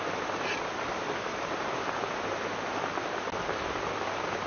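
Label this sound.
cleaver chopping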